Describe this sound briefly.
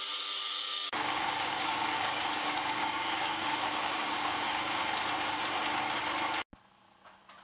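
Milling machine running.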